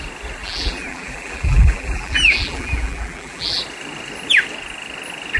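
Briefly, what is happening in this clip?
Chopi blackbird (pássaro-preto) calling.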